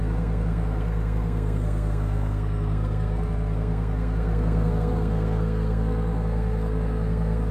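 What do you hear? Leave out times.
Forklift engine idling steadily, a constant low hum that doesn't change in pitch.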